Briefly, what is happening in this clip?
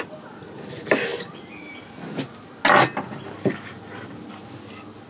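Kitchen knife slicing shallots on a wooden cutting board: irregular knocks of the blade on the wood.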